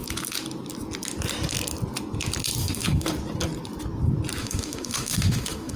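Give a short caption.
A small plastic wrapper crinkling in the hands and being snipped open with scissors: an irregular run of small crackles and clicks.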